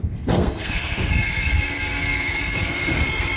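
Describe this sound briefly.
Cordless power drill boring holes through a sheet-metal door. A few short bursts come first.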